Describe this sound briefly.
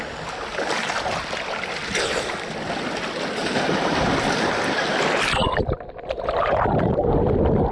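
Ocean surge splashing and sloshing against lava rock, recorded close at the waterline.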